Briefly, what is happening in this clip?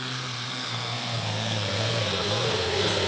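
Light limited super stock pulling tractor's diesel engine at full throttle, growing steadily louder.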